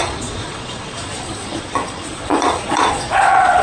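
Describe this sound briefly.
A few sharp clicks of fried fish and fingers against ceramic plates as food is handled by hand.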